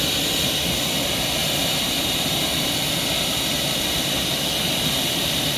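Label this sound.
balloon burner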